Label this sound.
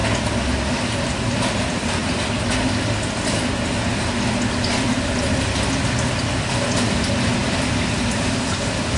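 rumble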